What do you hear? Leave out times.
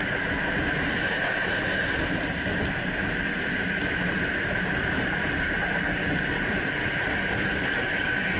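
Sydney Trains electric train running along the line at speed.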